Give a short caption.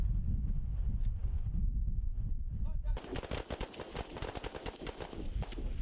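Rifles on a firing line shooting rapidly.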